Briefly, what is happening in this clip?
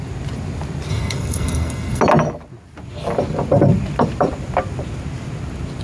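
Metal hooks and buckle of a ratchet strap clinking and knocking against wooden ramp boards as the strap is handled: a handful of sharp clinks.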